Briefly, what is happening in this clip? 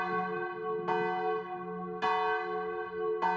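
A single large church bell, the tenor of a four-bell Colbacchini peal tuned in G-flat, swinging full circle in 'distesa' ringing.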